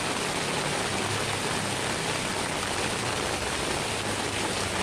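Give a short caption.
Rain falling steadily, an even hiss of many drops that holds at the same level throughout.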